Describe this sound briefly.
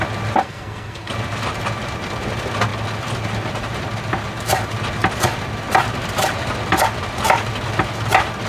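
Food prep at a kitchen counter: scattered knocks of a knife and utensils on a cutting board and worktop.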